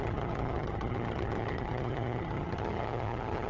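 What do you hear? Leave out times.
John Deere 318 garden tractor's air-cooled Onan two-cylinder engine running loud and steady as the tractor drives along, still warming after a cold start.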